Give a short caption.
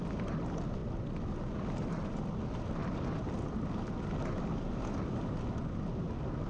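Wind buffeting the microphone and a Calibre Bossnut mountain bike's tyres rolling fast over a packed dirt and gravel trail: a loud, steady rumble.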